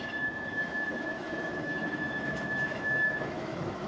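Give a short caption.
An MVG R2.2 low-floor tram's wheels squealing against the rails as it rounds a tight turning loop.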